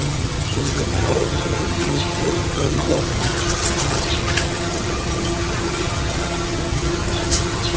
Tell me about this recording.
greenhouse, Estonian talk, insects buzzing